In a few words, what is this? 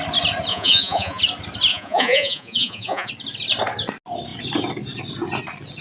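scooter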